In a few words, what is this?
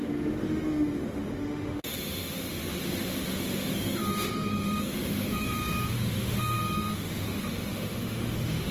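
road traffic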